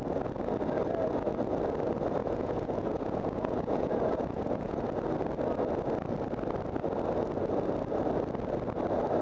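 Steady, loud drone of a military transport aircraft's engines and rushing air, heard inside the cargo hold in flight.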